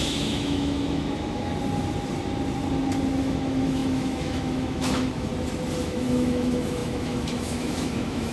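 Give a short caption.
Inside an NS SGMm Sprinter electric train slowing into a station: a steady running rumble with a motor hum that sinks slowly in pitch as the train slows.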